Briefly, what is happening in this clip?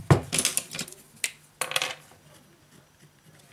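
Smartphone being handled.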